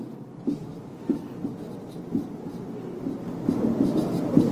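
Marker pen writing on a whiteboard: a run of short strokes and taps as a word is lettered in capitals, coming faster in the second half.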